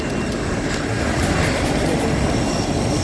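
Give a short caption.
Steady jet engine and airflow noise heard inside the cabin of a SpiceJet Boeing 737-800 in flight, recorded on a passenger's phone. The left engine has been damaged by a bird strike and is on fire.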